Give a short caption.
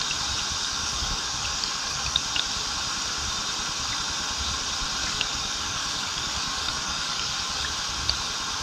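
Small waterfall and stream flowing: a steady rush of water with scattered small splashes and drips.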